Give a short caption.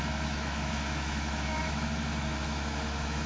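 Caterpillar hydraulic excavator's diesel engine running steadily while it digs and loads.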